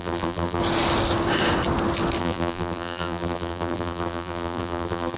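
Dry BBQ rub shaken from a shaker jar onto raw ribs in a stainless steel tray: faint scattered pattering of granules, with a faint steady hum underneath.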